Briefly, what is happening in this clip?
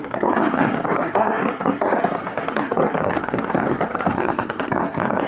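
Several paintball markers firing in rapid strings at once, a dense run of sharp overlapping pops.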